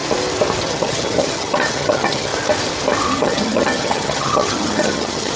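A spoon clicking and scraping against a cooking pan as fried masala powder is stirred into chicken simmering in its own juices, over a steady sizzle. The clicks come irregularly, a few a second, from about half a second in.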